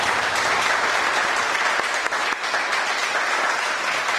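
Audience applauding: a steady round of clapping from a roomful of people.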